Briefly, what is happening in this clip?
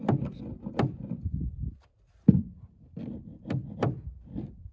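Irregular wooden knocks and rubbing as 2x4 framing lumber is handled and fitted into place at the bottom plate of a stud wall.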